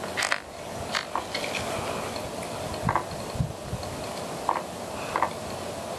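Banded Gila monsters' claws and bodies scraping on gritty sandstone as two males wrestle: a scattering of short, irregular scrapes and clicks over a steady outdoor hiss.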